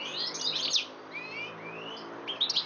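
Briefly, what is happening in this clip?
European goldfinch singing: fast twittering phrases of quick chirps and short slurred notes, broken by brief pauses.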